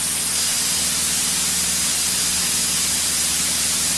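Single-engine light airplane in flight, heard from inside the cabin: a steady engine and propeller drone under a constant rush of airflow noise.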